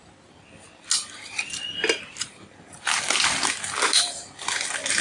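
Clear plastic bag crinkling as it is handled: a few sharp clicks, then dense crinkling from about three seconds in.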